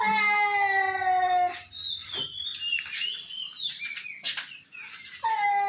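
Cat yowling: two long, drawn-out calls, each sliding slightly down in pitch, one about half a second in and one near the end, with short high chirps in between.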